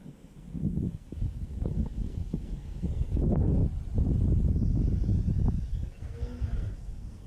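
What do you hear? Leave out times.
Motor and propeller of a 60-inch Pilot RC Laser aerobatic model plane in flight, a pitched drone that rises and falls as it manoeuvres.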